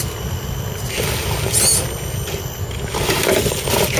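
RC scale crawler truck driving in short bursts, its tyres scrabbling and scraping on a dirt bank, once about halfway through and again near the end.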